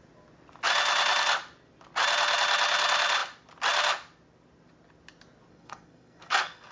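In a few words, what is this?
toy blaster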